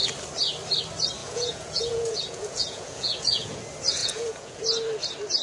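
A dove cooing in short low notes, several times, over a steady run of high, scratchy paired chirps repeating two or three times a second.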